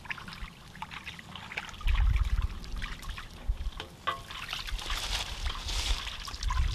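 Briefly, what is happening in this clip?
Water trickling and splashing as eggs are washed by hand in a pan of water.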